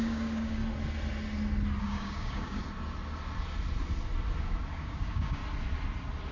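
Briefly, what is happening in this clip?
An airplane passing over.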